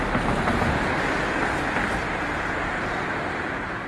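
Steady outdoor background noise with a heavy low rumble and no distinct events.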